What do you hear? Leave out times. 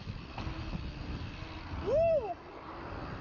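Wind rumbling on the microphone and mountain-bike tyres rolling over paving stones.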